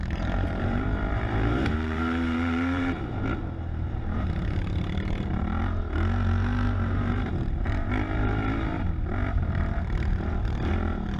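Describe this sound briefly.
ATV (quad) engine running hard from an onboard camera, its pitch rising and falling again and again as the rider accelerates, backs off and shifts over a rough dirt trail.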